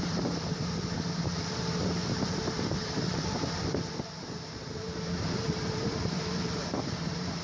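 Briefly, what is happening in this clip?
Small motorboat's engine running steadily under way: a steady hum under the rush of water along the hull and wind on the microphone.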